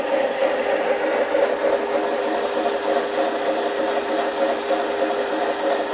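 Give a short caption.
Hardie Model 14 pressure washer pump running steadily, belt-driven by an old electric motor: a constant mechanical hum with no change in speed.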